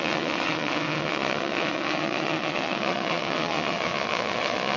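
Engine of a vehicle stuck in deep mud running hard at fairly steady revs, wavering slightly, as it tries to pull free, with people's voices around it.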